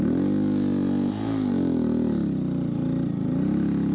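Honda Monkey's single-cylinder four-stroke engine revving high, its pitch jumping up at the start and then wavering up and down, dipping briefly about one and a half seconds in. The rear wheel is spinning without traction in deep snow.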